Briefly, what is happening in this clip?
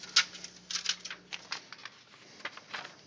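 Protective liner being peeled off an AS10 sheet.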